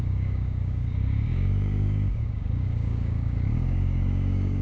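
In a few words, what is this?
motorcycle engine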